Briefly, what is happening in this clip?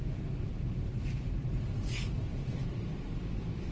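Steady low background rumble of a large car body-and-paint workshop.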